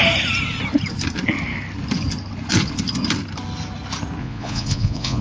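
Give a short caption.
Scattered light taps and clicks on a boat deck from a Yorkshire terrier's paws and a small fish being nosed and dropped.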